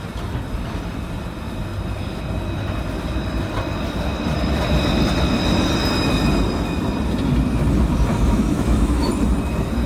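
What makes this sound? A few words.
tram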